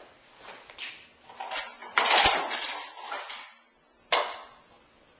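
Dishes clattering and knocking against each other and the racks as a dishwasher is loaded, with a loud clatter a little past two seconds in and a single sharp knock near the end.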